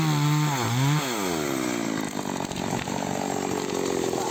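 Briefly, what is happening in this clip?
Two-stroke chainsaw cutting into a rubber tree trunk.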